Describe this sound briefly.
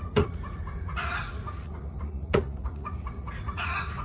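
A hen clucking now and then over a steady high drone of insects.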